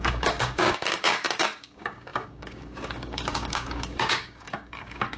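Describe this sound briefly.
Plastic blister packaging being opened and handled.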